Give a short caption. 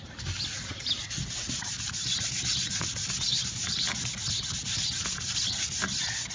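A 4,000-grit sanding disc rubbed by hand over a vinyl patio door sill, a steady scratchy rubbing in repeated strokes. This is the final polishing stage, bringing the sanded vinyl back to its original shine.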